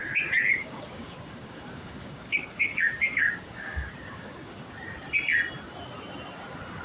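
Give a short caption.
Red-vented bulbul calling.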